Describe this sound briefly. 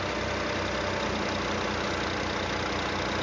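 Tractor-driven Jai Gurudev paddy thresher running as bundles of wet paddy are fed into it: a loud, steady mechanical din over the tractor's diesel engine chugging evenly underneath.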